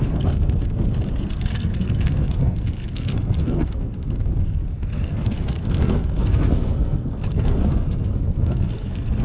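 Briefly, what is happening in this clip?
Wind buffeting the microphone of a bicycle-mounted camera while riding, with the bicycle rattling and clicking steadily over the road surface.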